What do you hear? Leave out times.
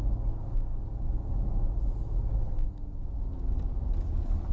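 Car engine and road rumble heard from inside the cabin while driving.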